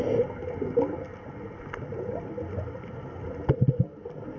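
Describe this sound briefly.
Muffled underwater water noise, a low uneven rumble with gurgling.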